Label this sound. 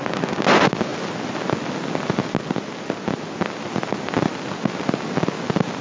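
clicks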